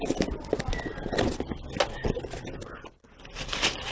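Cardboard shipping box being cut open with a blade: scattered clicks and scrapes on the packing tape and cardboard, then, after a brief break, rustling of the opened flaps and crumpled packing paper.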